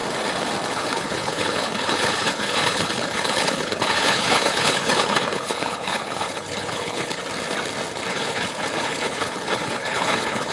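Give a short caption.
Kimbolton Poison Ivy battery of fountains spraying sparks: a steady hiss with crackling.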